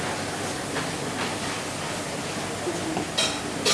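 Steady rushing kitchen background noise, with two sharp clinks of kitchenware on a china plate a little past three seconds in and half a second later, the second louder and ringing.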